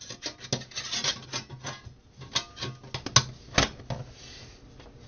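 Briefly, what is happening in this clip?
Sheet-steel cover of an ATX computer power supply being handled and fitted back onto its case: scraping and rattling metal with sharp clicks.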